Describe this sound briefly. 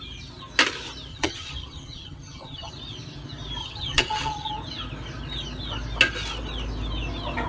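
Metal spatula scraping and scooping around a steel wok as scrambled egg and vegetables are cleared onto a plate, with sharp clanks of the spatula against the pan.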